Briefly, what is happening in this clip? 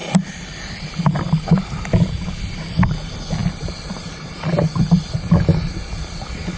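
Small waves slapping and sloshing against a camera housing at the sea surface, in uneven splashes.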